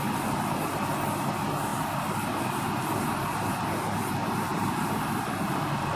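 A whiteboard duster rubbed back and forth over a whiteboard in repeated wiping strokes, wiping it clean, over a steady background rumble.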